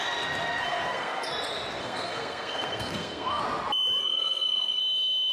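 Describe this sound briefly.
Basketball game on a gym's hardwood court: sneakers squeaking, a ball bouncing and players calling out.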